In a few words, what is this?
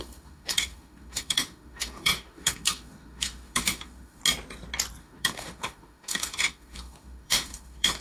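chopsticks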